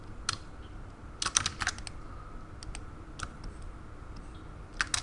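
Clicks of a computer keyboard and mouse: a few scattered single clicks, with a quick run of several keys around one and a half seconds in and again near the end.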